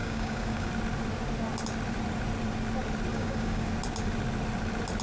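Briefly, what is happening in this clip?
Computer mouse clicking through a photo slideshow.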